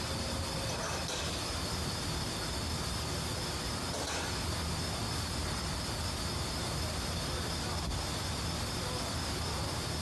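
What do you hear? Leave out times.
Factory floor noise: a steady rumble under a constant high whine.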